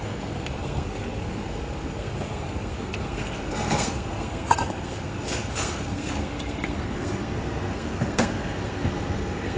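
Light clinks and taps of metal utensils on metal: a spoon against a small steel sauce pot and tweezers on a steel tray during plating, over a steady background hum. The sharpest clink comes about four and a half seconds in.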